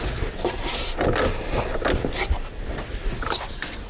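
Scattered light scrapes, clicks and knocks of plastic and rubber as the air-intake duct is worked loose by hand from the throttle body.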